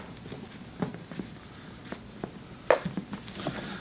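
Handling noise from a Louis Vuitton x Supreme Christopher backpack: a few sharp clicks and knocks from its leather straps and metal buckles as the straps are flipped around, the loudest about three seconds in.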